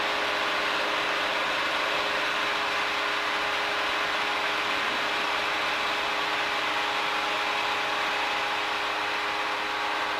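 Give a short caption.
Cockpit noise of a Cirrus single-engine piston airplane on final approach: the engine and propeller give a steady drone with a few constant tones, over rushing airflow.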